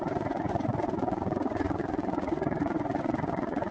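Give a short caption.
Steady rushing and rattling noise from a camera on a moving bicycle: wind buffeting and rolling noise, unchanged throughout.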